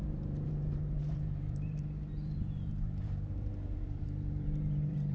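An engine running steadily, a low even hum.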